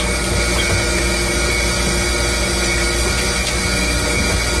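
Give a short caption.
Hemodialysis machine running: a steady hum with several held tones from its pumps and water flow. A few faint clicks come through.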